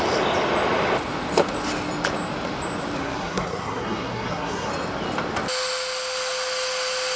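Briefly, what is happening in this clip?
Steady outdoor background noise with scattered knocks and clicks of equipment being handled.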